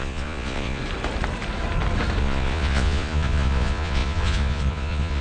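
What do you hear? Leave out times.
Mountain bike being ridden over a rough trail: wind buffeting the camera microphone as a low rumble, with scattered clicks and rattles from the bike over the ground.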